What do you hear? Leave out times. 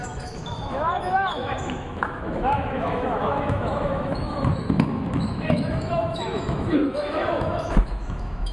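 Basketball game sounds in a large gym: a basketball bouncing on the hardwood floor among scattered sharp knocks and clicks, with indistinct shouting from players and spectators echoing in the hall.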